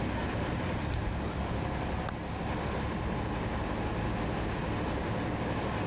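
Cummins ISL9 inline-six diesel of a NABI 40-foot transit bus running, heard from on board as a steady drone mixed with road noise. One sharp click a little over two seconds in.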